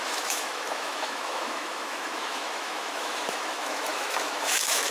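Steady outdoor hiss with a few faint scattered clicks, and near the end a brief rustle of footsteps scuffing on rough rocky ground.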